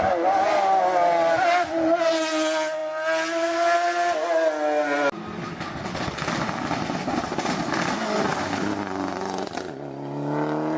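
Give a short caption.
Hill-climb race cars driven hard one after another, engines revving high, dropping in pitch at each gear change and climbing again.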